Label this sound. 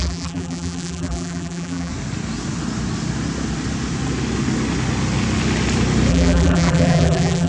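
vehicle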